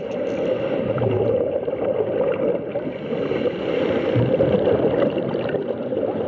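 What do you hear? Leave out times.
Underwater sound of a scuba dive: a steady muffled water rush.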